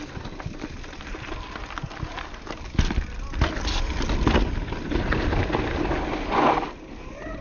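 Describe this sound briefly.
Mountain bike riding down a dirt trail, with wind rushing over the chest-mounted microphone and tyres rumbling over the ground.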